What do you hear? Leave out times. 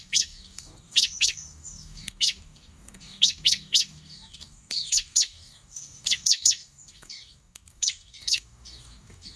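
Bar-winged prinia (ciblek) calling.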